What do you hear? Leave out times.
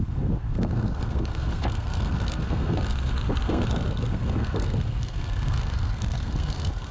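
Wind buffeting the microphone of a camera on a moving road bike.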